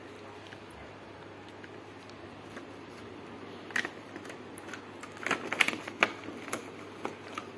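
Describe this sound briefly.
Stiff plastic blister packaging crackling and snapping as a toy watch is pried out of it by hand.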